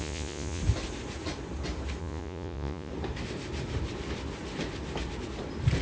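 Towel rubbing against wet hair in repeated strokes over a low steady rumble, with a soft thump about half a second in and another near the end.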